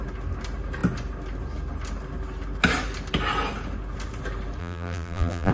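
Off-camera kitchen handling noises over a low steady hum: a brief rustle about two and a half seconds in, another just after it, and a sharp knock near the end.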